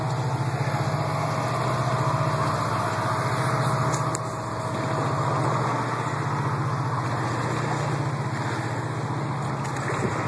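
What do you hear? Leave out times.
A steady low engine drone with a rushing noise over it.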